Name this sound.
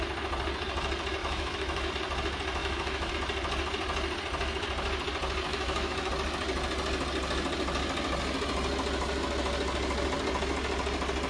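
tractor engine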